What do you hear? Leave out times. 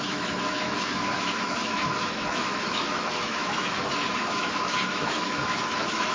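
Bathroom sink faucet running steadily into the basin, with a thin steady tone through the rush of water.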